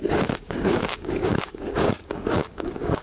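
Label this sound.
ice chewing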